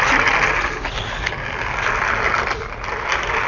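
Toy JCB loader's small electric gear motor whirring under a wired remote, a steady plastic-gear whir with a few brief dips.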